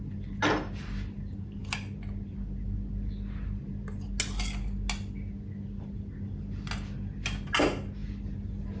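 Kitchen bowls and utensils clinking and knocking against a pot and tabletop while ingredients are added: a string of separate sharp clinks, the loudest at the start and about seven and a half seconds in.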